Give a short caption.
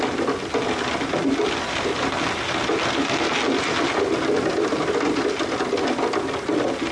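Steady rain pattering on a window.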